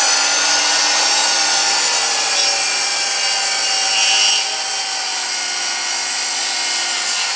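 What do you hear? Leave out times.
DeWalt sliding compound mitre saw starting abruptly and running at full speed as its blade makes a compound mitre cut through a white oak keel timber.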